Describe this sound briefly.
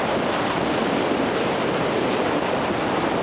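Wind rushing over the camera's microphones and skis sliding on packed snow during a downhill ski run, a steady loud rush.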